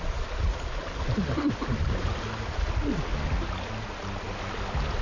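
Shallow river running fast over rocks: a steady rush of flowing water, with one short sharp tap about one and a half seconds in.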